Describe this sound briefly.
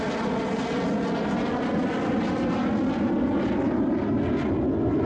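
Loud, steady jet noise from an F-16 fighter's General Electric F110 turbofan as the jet passes overhead and climbs away.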